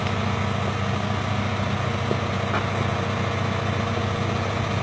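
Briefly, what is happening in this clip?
Steady low background hum with a few faint ticks.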